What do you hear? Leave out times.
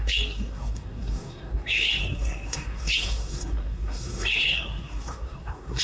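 Parakeets in an aviary calling.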